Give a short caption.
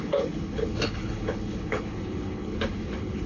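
Sparse light clicks and taps of eating and cooking utensils: a spoon on a plate and chopsticks against a frying pan.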